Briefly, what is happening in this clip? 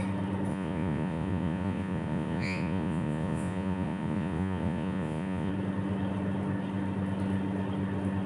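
A steady low machine hum, like an appliance motor, holds level throughout.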